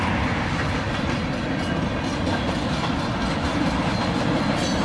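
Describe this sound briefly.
Freight train cars rolling past on the rails in a steady stream.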